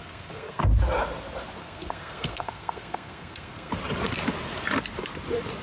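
A dull thump about half a second in, then scattered light clicks and small knocks: someone opening a car door and climbing out, with handling noise on the phone.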